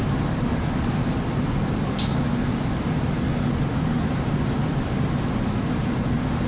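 Steady low rumble with a faint hum running under it, and one light click about two seconds in.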